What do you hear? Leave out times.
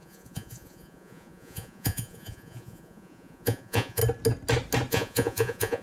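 Pancake batter being beaten by hand.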